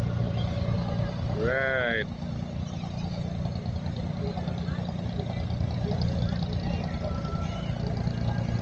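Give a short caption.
Steady low engine hum of a wooden abra water taxi motoring past, with voices in the background.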